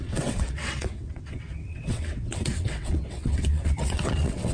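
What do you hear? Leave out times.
Webbing strap being threaded and pulled through a buckle on a canvas soft-top hood: light rubbing and rustling of strap and canvas with scattered small clicks.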